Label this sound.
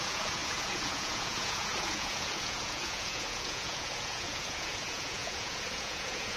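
stream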